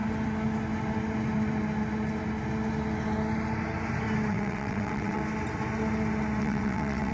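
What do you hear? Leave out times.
Claas Jaguar forage harvester running at a steady working speed while it cuts and chops standing maize, its engine drone mixed with the engine of the dump truck driving alongside to take the chopped crop. The sound is steady throughout.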